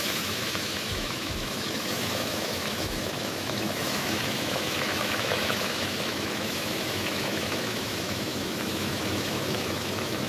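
Masala-coated Catla fish pieces frying in smoking-hot mustard oil in a kadhai: a steady sizzle with fine crackling, kept up as more pieces go into the oil one by one.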